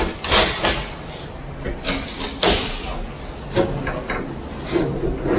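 Scattered knocks, clicks and scrapes of hands working the window glass loose from a stripped Mercedes Sprinter front door, with the sharpest knock a little before two and a half seconds in.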